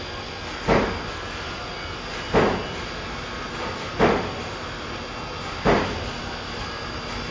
Aly., Ln., Zhongzheng Rd., Xinzhuang Dist. - Sound from Factory
Sound from Factory
Zoom H4n +Rode NT4
New Taipei City, Taiwan, 9 January 2012